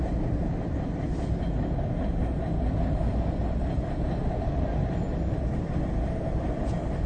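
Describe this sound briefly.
MBTA Red Line subway train running at speed, heard from inside the car.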